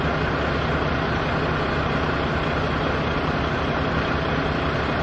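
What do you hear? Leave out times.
Engines idling steadily.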